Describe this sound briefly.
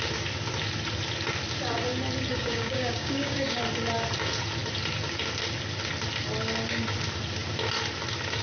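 Chicken pieces frying with garlic-ginger paste in a pot: a steady sizzle with scattered crackles and pops.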